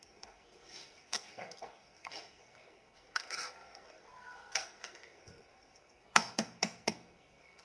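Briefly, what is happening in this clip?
Eggs tapped against a cut-glass bowl, their shells cracking and the eggs dropping in: a string of sharp clicks and taps, two eggs in all.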